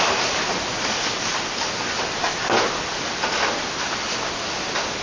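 A silent pause in a small room with a steady background hiss, broken once by a single sharp click a little past the middle.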